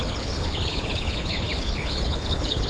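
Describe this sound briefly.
Several birds chirping and trilling in quick, irregular phrases over a low, gusty rumble of wind on the microphone that swells a few times.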